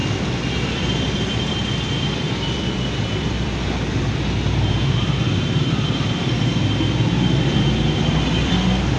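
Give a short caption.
Steady rumble of street traffic and running engines.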